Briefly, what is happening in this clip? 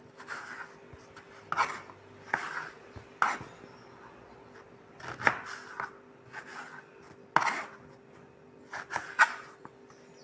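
Kitchen knife slicing raw potatoes into chips on a cutting board.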